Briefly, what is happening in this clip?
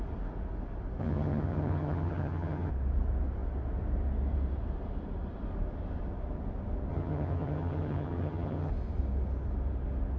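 Steady highway road noise heard inside a car's cabin: a low rumble of tyres and engine at cruising speed.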